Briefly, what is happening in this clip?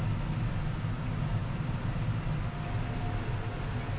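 John Deere 6155R tractor's six-cylinder diesel engine running steadily under load as it pulls a plough, heard from inside the cab as a deep, even drone.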